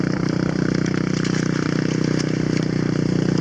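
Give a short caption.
Quad bike engine running steadily while it tows a sled over snow, with a constant hiss of the sled sliding on the snow.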